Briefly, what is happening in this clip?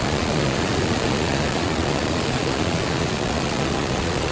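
Parvati River rushing steadily in fast, churning white water: a loud, even roar of a swollen mountain river.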